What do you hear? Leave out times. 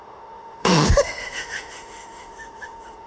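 A cat hissing in short, sharp bursts.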